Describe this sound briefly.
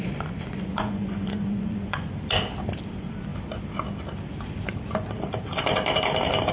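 Handling noise from an opened plastic LED bulb: scattered light clicks and taps as fingers and a small metal tool work at its circuit board.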